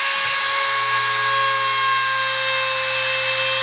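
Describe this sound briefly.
Compact electric trim router running at a steady high whine as its bit carves decorative grooves into a wooden table leg, with a rasping hiss of wood being cut.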